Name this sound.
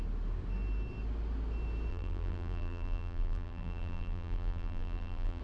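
backup alarm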